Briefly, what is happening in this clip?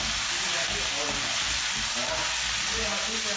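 Kaffir lime leaves and dried red chillies sizzling loudly in hot oil in a wok, stirred with a metal ladle.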